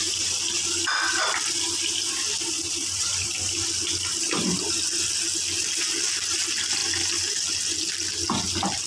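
Mutton spleen pieces sizzling in hot oil in a frying pan, a steady hiss just after the meat has gone in. A few brief louder crackles come about half a second in, near the middle and near the end.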